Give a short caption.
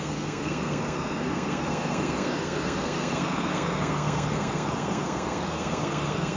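Jet engine noise out on the airport apron, with a high whine that falls slowly in pitch.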